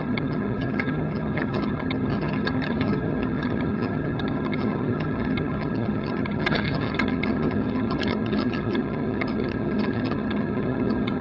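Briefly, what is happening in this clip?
Riding noise picked up by a camera mounted on a moving bicycle: steady road and traffic noise with a constant hum, broken by a few sharp clicks or knocks from the bike.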